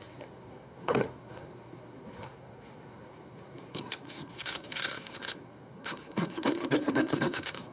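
Alcohol wipe being fetched and handled: a couple of sharp knocks, then, from about the middle on, dense irregular crinkling and scratching of the wipe and its packet as it is opened and rubbed.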